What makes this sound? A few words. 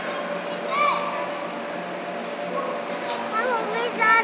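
children shouting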